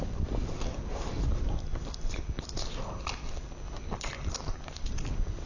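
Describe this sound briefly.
Close-miked chewing of a crumbly, golden-crusted food, with irregular crisp crunches.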